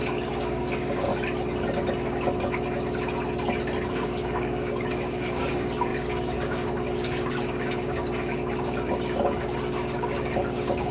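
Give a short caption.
Aquarium water bubbling and trickling with a continuous patter of small drips and splashes over a steady low hum.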